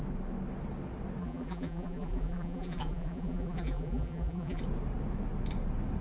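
Sharp little clicks, mostly in close pairs about once a second, over a faint steady room hum: a small button or mouse being pressed and released.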